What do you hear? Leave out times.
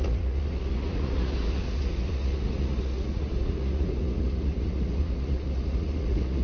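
BMW F 700 GS parallel-twin engine running as the motorcycle rides at low speed, under a heavy low rumble of wind and road noise on the bike-mounted microphone.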